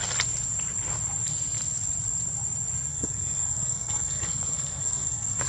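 Steady, high-pitched drone of insects chirring, over a low rumble, with a few faint clicks and rustles and one sharper click near the end.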